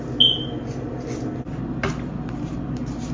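A fork clicking and scraping on a plate while spreading butter on pancakes: a short ring just under half a second in and light clicks about two seconds in and near the end, over a steady low hum.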